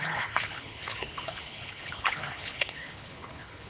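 Water in a flooded paddy field being splashed and sloshed, with irregular short splashes.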